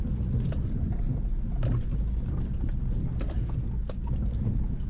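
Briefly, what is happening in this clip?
An older four-wheel drive crawling in low range over a rocky track, heard from inside the cabin. A steady low engine rumble runs under frequent knocks and rattles from the jolting vehicle.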